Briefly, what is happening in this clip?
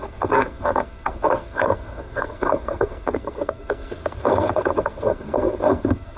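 Hand reassembly of a Kobalt 80V cordless chainsaw's housing around its oiler drive: plastic and metal parts clicking, rattling and scraping as they are fitted together. There are rapid runs of small clicks and several sharp knocks.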